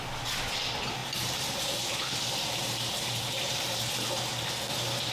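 Water running steadily from a sink tap as hands are washed under it, with a single short knock about a second in.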